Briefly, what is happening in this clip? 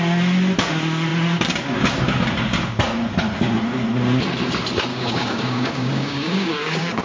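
Citroën C4 WRC rally car's turbocharged 2.0-litre four-cylinder engine revving hard up and down through the gears as the car is driven fast past on tarmac, its pitch rising and falling over and over. A few sharp cracks cut through the engine note.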